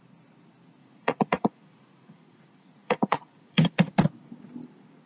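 Computer keyboard typing: a quick run of four keystrokes just over a second in, then two clusters of three keystrokes about three and four seconds in.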